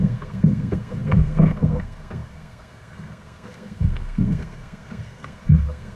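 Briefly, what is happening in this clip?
Water lapping and knocking against the hull of a plastic sit-on-top kayak, with irregular bumps and knocks from movement and gear aboard.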